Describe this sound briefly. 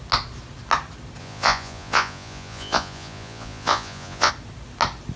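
Silicone pop-it fidget toy bubbles pressed in with a finger one at a time, each giving a sharp pop.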